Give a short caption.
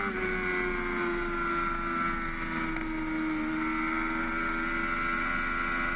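Race motorcycle engine running hard at high revs.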